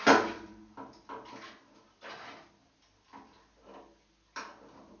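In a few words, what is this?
radiator valve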